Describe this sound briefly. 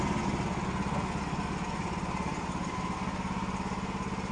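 Woodland Mills HM122 portable bandsaw sawmill running at working speed: its small gasoline engine drives the band blade with a steady drone and an even whine.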